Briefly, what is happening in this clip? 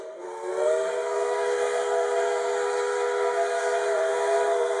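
Steam locomotive's chime whistle blown in a long series of blasts, several notes sounding together.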